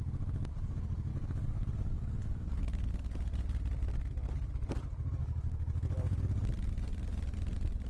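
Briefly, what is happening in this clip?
Motorcycle engine running steadily at low road speed, heard from a camera mounted on the bike, with a dense low rumble and occasional short knocks and clatter.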